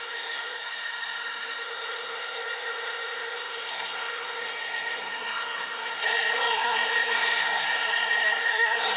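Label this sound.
trim router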